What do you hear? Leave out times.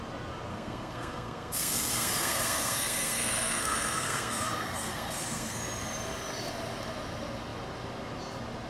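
Kintetsu limited express train moving along the platform.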